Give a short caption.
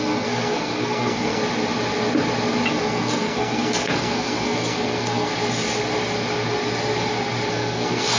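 A steady low hum fills a small kitchen, with a few sharp knocks of a knife on a wooden cutting board as vegetables are sliced.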